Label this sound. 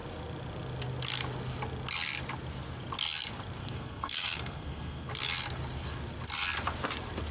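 ratchet wrench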